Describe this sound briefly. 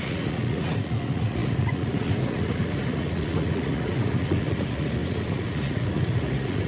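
Steady engine and tyre noise heard from inside the cabin of a car driving at road speed.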